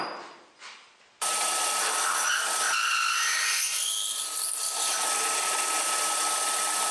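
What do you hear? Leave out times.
A few clicks of aluminium parts and bolts being handled.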